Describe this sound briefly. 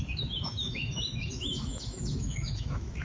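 Many songbirds singing together, a steady mix of chirps and trills, over a low rumble.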